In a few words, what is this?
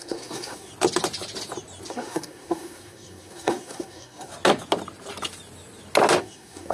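air filter housing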